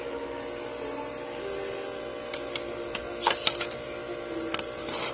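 A steady hum made of several held tones, with a few faint clicks about three and a half seconds in.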